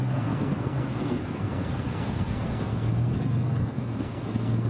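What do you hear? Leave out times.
Toyota four-wheel-drive pickup's engine running steadily under load as it climbs out of deep snow on MaxTrax recovery boards, a continuous drone with a noisy haze over it.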